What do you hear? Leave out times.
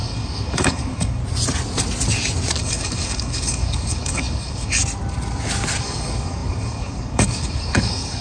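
Scattered sharp plastic clicks and handling noise as the cap and seal of a new plastic engine-oil bottle are worked open.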